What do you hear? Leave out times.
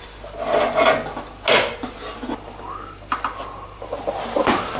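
Steel jointer blade and clamping bar being slid and seated into the cutterhead slot of an Elektra Beckum HC300 jointer/planer.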